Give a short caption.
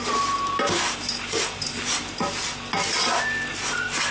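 Wooden spatula stirring a dry, crumbly masala mixture in a saucepan, with irregular scrapes and light knocks of wood against the pan.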